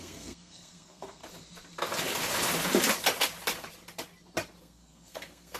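Hoover Elite Rewind upright vacuum's cord rewind reeling in the power cord: a loud rushing whir of about two seconds, starting about two seconds in, ending in a few sharp clacks as the plug reaches the vacuum body. Scattered light knocks follow.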